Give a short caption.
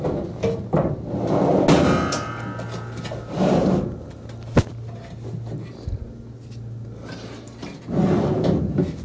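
Metal clanks and knocks from the washing machine's drive motor and transmission parts being handled and turned by hand.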